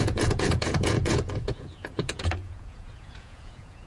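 Hand socket ratchet clicking rapidly, about seven or eight clicks a second, as it backs out an 18 mm seat mounting bolt; it stops about one and a half seconds in, with a couple of stray clicks after.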